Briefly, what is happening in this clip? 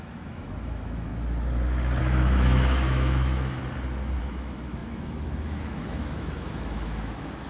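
A car passing close by.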